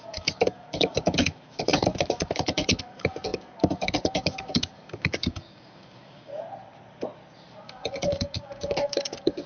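Typing on a computer keyboard: a quick run of keystrokes for about six seconds, a pause of about two seconds, then a second shorter run near the end.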